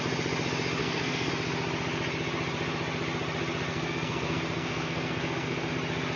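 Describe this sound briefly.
Band sawmill's power unit running steadily with an even hum while no log is being sawn.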